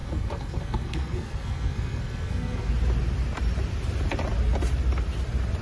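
Light clicks and knocks of a car's cabin air filter and its plastic housing being handled, a few scattered ticks over a steady low rumble.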